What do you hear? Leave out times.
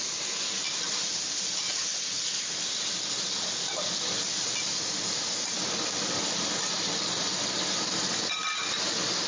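Chunks of pork sizzling steadily in oil in a wok over a gas burner, with a metal spatula now and then scraping and tapping against the pan as they are stirred.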